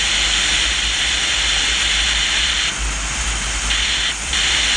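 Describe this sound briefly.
Wind buffeting and rushing over a camera on a Cessna 150E's main landing gear leg, with the plane's engine droning underneath, on final approach.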